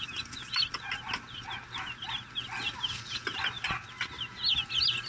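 A box of broiler chicks peeping constantly in many short, high chirps, louder near the end. Scattered clicks and rustles come as the chicks are scooped out of the cardboard chick box, and there is a dull thump near the end.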